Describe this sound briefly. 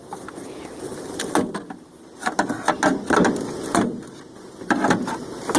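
Screwdriver prying the inner door panel off a classic VW Beetle door: a long run of irregular sharp clicks and knocks as the panel's retaining clips pop loose and the fibreboard panel rattles against the door.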